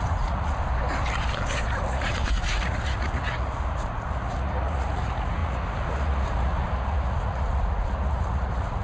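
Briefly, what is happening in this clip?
Two Staffordshire bull terriers breathing and snuffling close to the microphone as they move about, over a steady low rumble of wind on the microphone.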